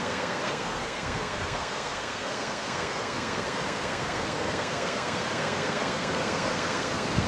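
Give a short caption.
Steady wash of surf from waves breaking along a shallow sandy beach, swelling and easing a little.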